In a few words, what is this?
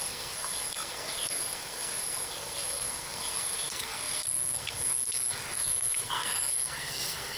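insect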